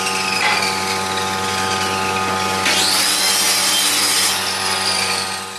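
Compressed-air spray gun hissing as it sprays finish onto a wooden chair, loudest in a burst of a couple of seconds about halfway through, over a steady low hum. The sound fades out just before the end.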